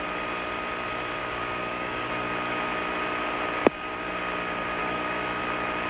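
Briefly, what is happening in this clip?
Steady mechanical hum made of several fixed tones over a hiss, with a few sharp clicks scattered through it.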